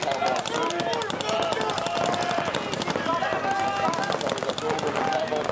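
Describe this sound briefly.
Many paintball markers firing rapid streams of shots at once, making a continuous fast rattle, with voices shouting over it.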